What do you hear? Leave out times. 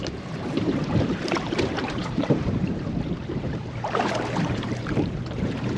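Wind on the microphone and water against a small fishing boat's hull, with scattered knocks and clicks from the boat.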